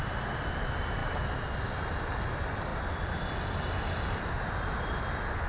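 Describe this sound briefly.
eSky Big Lama coaxial electric RC helicopter in flight: a steady rotor hum under a high motor whine that rises and falls in pitch as the throttle changes.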